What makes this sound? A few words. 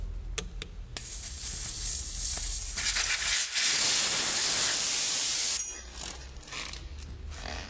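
tyre valve air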